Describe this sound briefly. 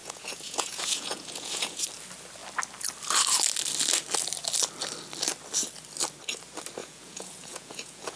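Close-up eating sounds of a rice ball wrapped in nori seaweed.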